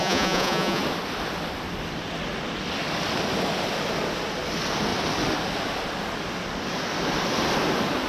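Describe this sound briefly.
Small ocean waves washing onto a sandy beach.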